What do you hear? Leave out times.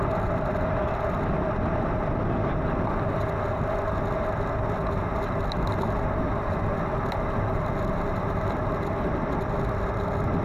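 Steady road noise heard from a bicycle riding through a road tunnel: traffic and tyre rumble with a steady hum, and a few faint ticks.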